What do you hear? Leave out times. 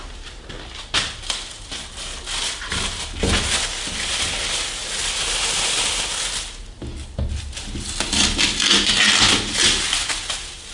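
Plastic masking film, backed with masking tape, crinkling and rustling as it is spread and pressed onto a door, with a few sharp clicks and knocks.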